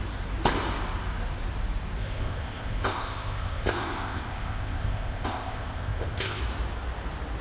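Tennis balls struck with rackets during a doubles rally: five sharp pops, the first and loudest about half a second in, the rest one to two seconds apart, each echoing in a large hall. Underneath runs a steady hiss of heavy rain on the roof.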